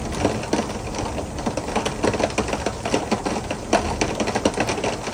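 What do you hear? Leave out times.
Rain pattering steadily, a dense run of small taps and ticks.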